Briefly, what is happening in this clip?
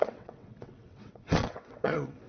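Cardboard shipping box being cut and opened by hand with a knife: several sharp thumps and scrapes of cardboard, spaced unevenly.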